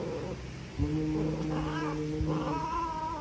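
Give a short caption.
Cats caterwauling while mating, with a female in heat held down by a male.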